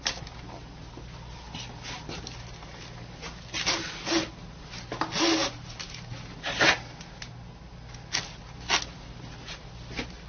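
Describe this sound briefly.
Dry broomcorn straws rustling and scraping in irregular short strokes as a broom bundle is handled and bound with wire in a broom vise, over a faint steady low hum.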